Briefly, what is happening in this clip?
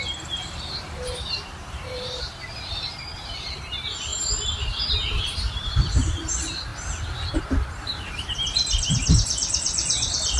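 Songbirds singing and chirping.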